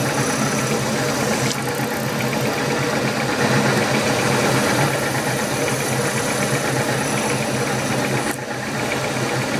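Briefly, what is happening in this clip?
A 5/8-inch twist drill in a drilling machine cutting through metal plate. The machine's motor and spindle run with a steady hum as curls of swarf come off the cut.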